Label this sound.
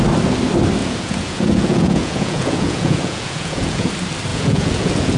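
water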